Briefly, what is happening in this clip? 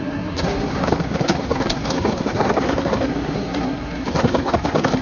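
Lettuce and salad rattling and rustling inside a closed plastic salad tub as it is shaken to mix in the dressing.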